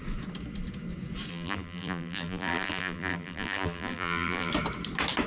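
Steel trap chain links and a metal hook or swivel clinking as they are handled and hooked together: a scattered run of light metallic clicks.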